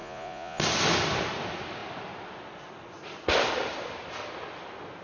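Two aerial fireworks shells bursting in sharp bangs about two and a half seconds apart. The first is the louder, and each trails off in a long fading echo.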